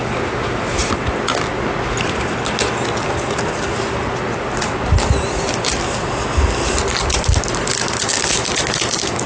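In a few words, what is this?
card pack wrapper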